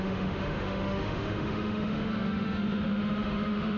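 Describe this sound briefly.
Snowmobile engine running steadily under way.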